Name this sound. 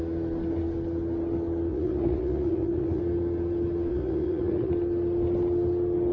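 boat engine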